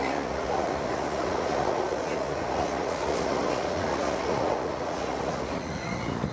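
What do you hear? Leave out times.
Miami Metrorail train approaching an elevated station, its rumble on the track building steadily.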